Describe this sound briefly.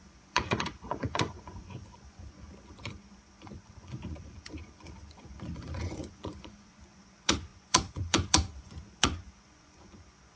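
Adjustable wrench being set and fitted onto the flare nut of an air conditioner's copper refrigerant pipe: irregular metallic clicks and knocks.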